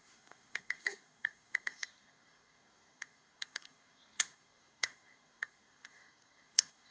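Close-up kissing and lip smacks: a string of short, sharp smacks in irregular clusters, about fifteen in all.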